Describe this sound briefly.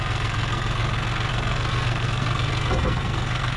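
John Deere 5050D tractor's three-cylinder diesel engine running steadily while tipping and moving a loaded trailer, with a few short knocks.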